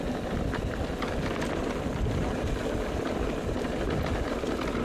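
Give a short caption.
Mountain bike riding over a rough dirt and stone trail: a steady rumble of tyres on the ground with frequent rattles and knocks from the bike.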